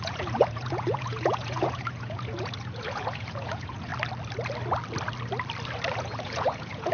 vianden, our, water sound
A little further away from the dam, the Our water movements become more soft again and at this more narrow point starts to gurgle nicely.
Vianden, Our, Wassergeräusch
Etwas weiter weg vom Staudamm wird die Bewegung des Our-Wassers wieder sanfter und an diesem engen Punkt beginnt es schön zu gurgeln.
Vianden, Our, bruit d'eau
Un peu plus bas que le barrage, les mouvements de l’Our redeviennent calmes et l’eau recommence à glouglouter agréablement sur ce rétrécissement.
Vianden, Luxembourg, 18 September 2011